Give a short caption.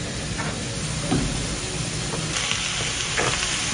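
Marinated beef sizzling as it is stir-fried in a pan, with a few light taps of wooden chopsticks against the pan; later, julienned carrots and onions sizzle in the pan.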